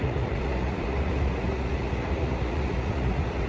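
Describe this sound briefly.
São Paulo Metro Line 2 train running between stations, heard from inside the passenger car: a steady rumble of wheels and motors.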